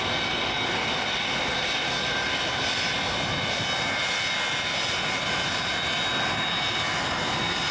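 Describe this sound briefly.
Pratt & Whitney JT8D turbofan engines of a Boeing 727 freighter running steadily: a dense jet roar with several high whining tones on top.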